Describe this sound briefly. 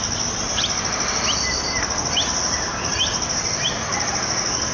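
Natural field ambience.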